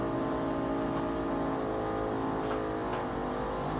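A steady engine-like motor drone, many even tones holding level without rising or falling.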